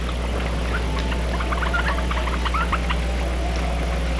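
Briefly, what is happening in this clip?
Steady hum and hiss of an old film soundtrack.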